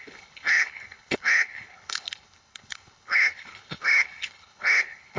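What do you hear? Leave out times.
Live decoy duck quacking: a single quack.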